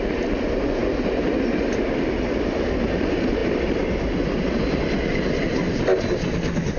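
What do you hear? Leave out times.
Heritage steam train passing.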